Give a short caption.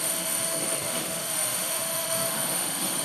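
Canister vacuum cleaner running steadily, its hose nozzle being drawn through a dog's thick coat: a constant motor whine with a high, thin tone over the rush of suction.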